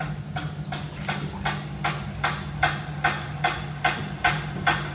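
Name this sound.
water drip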